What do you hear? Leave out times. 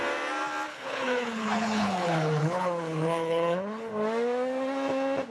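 Rally car engines at high revs, passing close through a corner. The pitch climbs, drops sharply and climbs again as the drivers lift off, brake and change gear.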